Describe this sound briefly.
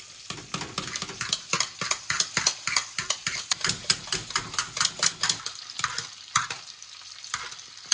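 A spoon stirring cornmeal as it is poured into a cooking pot, with a steady bubbling hiss.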